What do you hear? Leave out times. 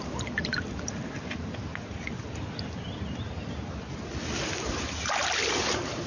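A hand splashing in shallow water as it scoops apple snails off the bottom.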